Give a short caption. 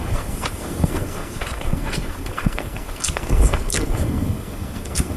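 Close-miked chewing of inari sushi, the rice in a soft fried tofu pouch, with many wet mouth clicks and smacks scattered throughout and a few duller knocks.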